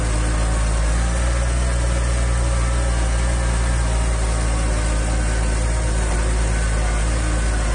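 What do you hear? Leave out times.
Farm tractor's diesel engine running steadily while its big tyres churn through shallow water.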